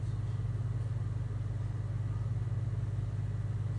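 A steady low hum with nothing else standing out.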